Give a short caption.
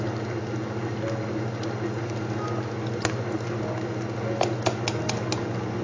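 Electric stand mixer running at a steady speed, its flat beater working eggs into cream cheese batter in a stainless steel bowl: an even motor hum.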